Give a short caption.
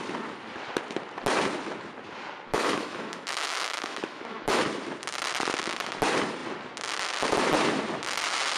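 Weco 'Hurricane' consumer firework cake firing.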